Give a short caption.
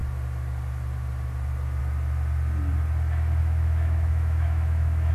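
Steady low electrical mains hum with faint hiss in a microphone recording.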